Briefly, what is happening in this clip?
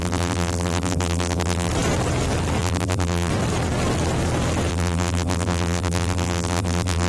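Great Lakes biplane's piston engine and propeller running steadily in cruise flight: a loud, unchanging drone with rushing airflow over the microphone.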